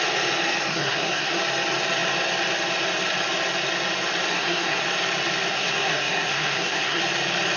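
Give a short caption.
Ball-bearing motor running: the shaft and steel flywheel spinning on ball bearings that carry the current, giving a steady whirring rattle.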